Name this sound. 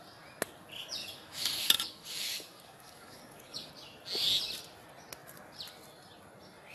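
pot stirring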